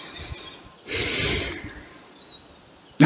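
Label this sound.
human breath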